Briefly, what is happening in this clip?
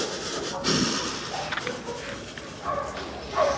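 A man sobbing.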